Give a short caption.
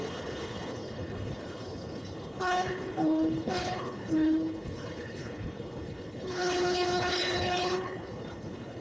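Train horn.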